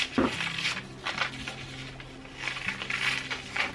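Scissors cutting through pattern paper: a series of short, irregularly spaced snips, with a faint steady hum underneath.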